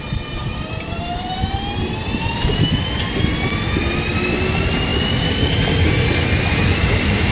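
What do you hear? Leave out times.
Two coupled HLB electric multiple units pulling out, their traction motors whining and rising in pitch as they accelerate.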